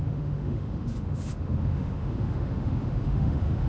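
Cabin noise inside a Chrysler 300 driving on a wet road: a steady low rumble of engine and tyres. A low hum stops under a second in, and two short hisses come about a second in.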